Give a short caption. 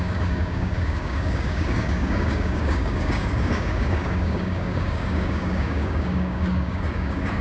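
Freight train tank cars rolling past, their steel wheels running on the rails in a steady, loud rumble.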